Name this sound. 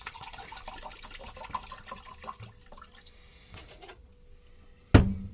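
wine pouring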